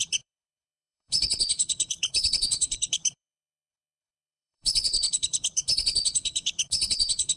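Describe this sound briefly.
Whistling ducks (belibis) calling.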